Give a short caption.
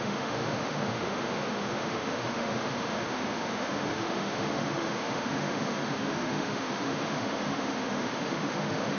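Compressed air hissing steadily through a gravity-feed paint spray gun as it sprays, with a steady low hum underneath.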